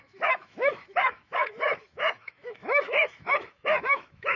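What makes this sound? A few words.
dog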